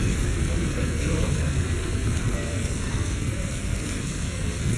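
Steady heavy rain falling, an even hiss with no distinct events, with faint voices behind it.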